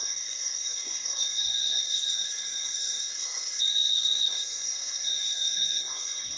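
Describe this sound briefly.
Insects in forest ambience: a steady high-pitched drone.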